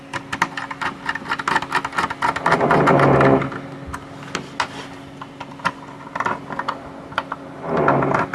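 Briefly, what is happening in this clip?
A precision screwdriver turning the small bottom-cover screws of an Intel NUC mini PC, making rapid light clicking and ticking of the bit in the screw heads, over a steady low hum. A few short louder passages break in.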